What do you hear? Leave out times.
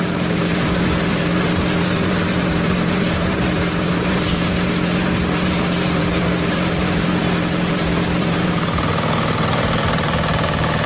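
Vidhata stationary threshing machine running, driven through a PTO shaft by a Pasquali 10.5 HP two-wheel tractor engine: a steady engine hum under a loud rushing whir of the threshing drum and fan blowing out chopped straw.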